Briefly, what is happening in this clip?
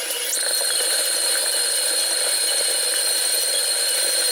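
Electric stand mixer creaming butter and sugar in a stainless steel bowl.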